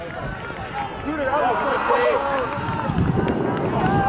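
Indistinct voices of players calling out across an open grass field during an ultimate frisbee point, with a low rumble rising about three seconds in.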